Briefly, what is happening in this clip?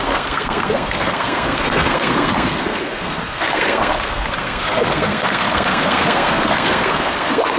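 Seawater sloshing and splashing close by, in uneven surges.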